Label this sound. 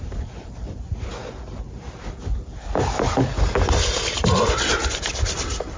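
snow scraping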